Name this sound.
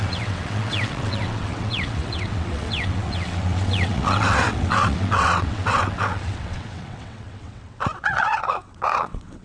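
raven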